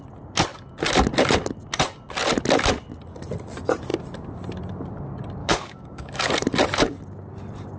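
Buzz Bee Ez Fire Rifle, a spring-powered foam dart blaster, being primed and fired again and again: a series of sharp plastic clacks and pops, some in quick clusters, with short pauses between shots.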